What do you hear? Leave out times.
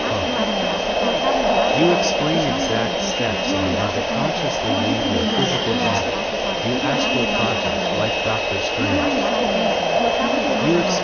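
Ambient meditation soundscape of tinkling wind chimes over a steady drone, with a faint, barely audible voice murmuring underneath, as in a subliminal affirmation track.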